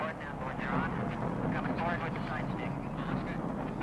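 Lo-fi live rave recording: a dense drum and bass mix with voices shouting over it, no words clear.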